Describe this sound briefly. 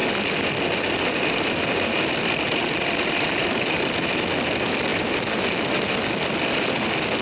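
A vehicle cruising steadily on the road: an even, unbroken mix of engine, road and wind noise.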